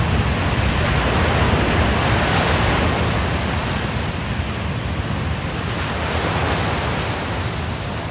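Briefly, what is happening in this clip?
Sea waves and wind.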